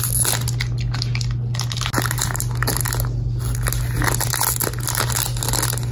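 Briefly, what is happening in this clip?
Foil Pokémon TCG Brilliant Stars booster pack wrapper crinkling and tearing open.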